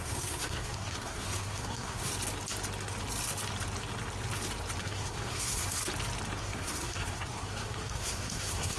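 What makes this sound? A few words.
scissors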